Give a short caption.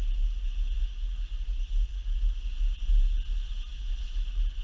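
Wind buffeting the microphone of a camera moving fast down a ski slope.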